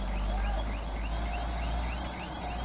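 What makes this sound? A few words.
backhoe loader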